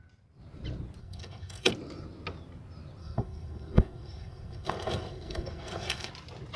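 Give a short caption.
An air rifle firing at a spotted dove.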